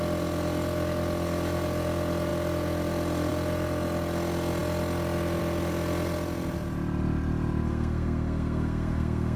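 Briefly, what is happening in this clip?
Small boat's outboard motor running steadily.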